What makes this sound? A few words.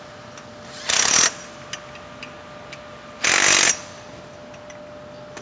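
drill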